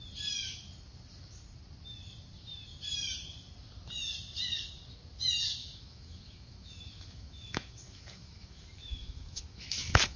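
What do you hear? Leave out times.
Songbirds calling.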